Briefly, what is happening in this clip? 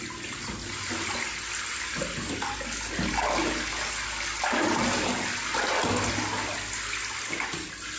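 Water from a handheld shower head running and spraying into a plastic baby bathtub full of water, with frequent short splashes as a baby monkey moves about in the bath.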